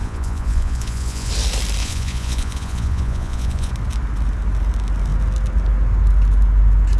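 Small wood cooking fire crackling with scattered sharp pops under a pot, with a brief hiss about a second in. A low rumble runs underneath and grows louder in the second half.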